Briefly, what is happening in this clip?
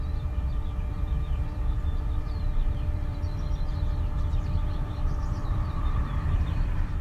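Outdoor ambience of small birds chirping over a steady low rumble and a faint held hum.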